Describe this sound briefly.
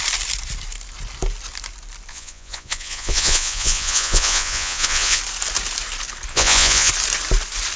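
Dry, mature corn leaves and stalks rustling and crackling as someone pushes through the rows, with sharp crinkling snaps and several louder surges.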